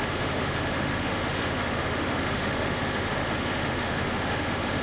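A steady low rumble with a faint even hum, unchanging throughout.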